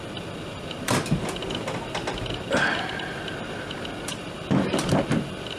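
A few scattered sharp clicks and knocks, about four in all, the one near the middle trailed by a short high tone, over a faint hiss.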